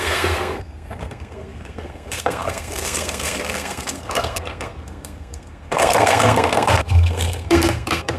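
Paper and packaging rustling in bursts as the set is unwrapped, loudest about two-thirds of the way through. Near the end, hard plastic Beyblade stadium parts clicking and clattering as they are handled.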